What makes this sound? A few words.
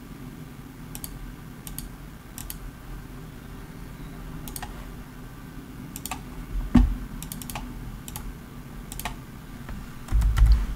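computer mouse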